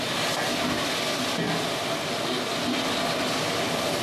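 Onions and ginger-garlic paste sizzling steadily in hot oil in a large pot as they fry off the paste's raw smell. A long-handled ladle stirring through them knocks against the pot now and then.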